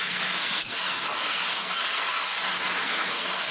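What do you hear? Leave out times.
Compressed-air blow gun hissing as it blows sawdust and debris out of a chainsaw's clutch and bar-mount area. The hiss rises and falls a little as the nozzle moves.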